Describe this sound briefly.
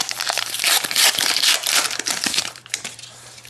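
Light clicks of cards being handled.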